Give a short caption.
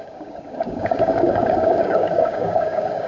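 Underwater scuba-dive audio.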